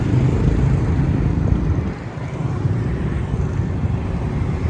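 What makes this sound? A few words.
road traffic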